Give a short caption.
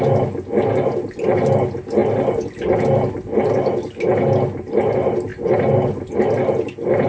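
Whirlpool Cabrio top-load washer agitating in a deep-water wash, its wash plate driving the laundry back and forth.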